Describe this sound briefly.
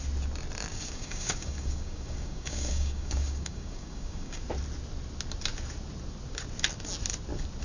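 Origami paper being folded and creased by hand: scattered soft crinkles, scrapes and ticks of paper and fingertips. A steady low rumble runs underneath, with a few dull low bumps.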